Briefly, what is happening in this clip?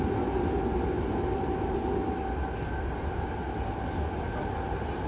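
Running sound of a Yokohama Municipal Subway 3000A train with Mitsubishi GTO-VVVF traction equipment, heard on board: a steady rumble of wheels on rail under a thin motor whine.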